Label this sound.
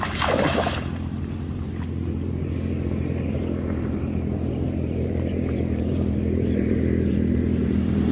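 engine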